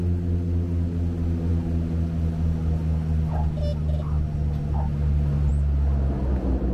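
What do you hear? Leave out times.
A small twin-engined propeller plane passes overhead.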